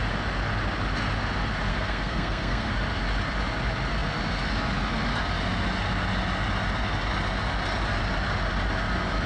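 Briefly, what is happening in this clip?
Heavy diesel machinery engine running steadily with a deep hum.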